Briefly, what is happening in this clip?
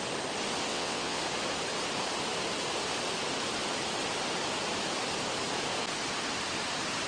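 Waterfall in full spring flow, with the river below it rushing over rocks: a steady, loud rush of water.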